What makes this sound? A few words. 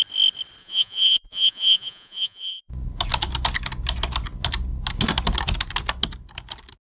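cricket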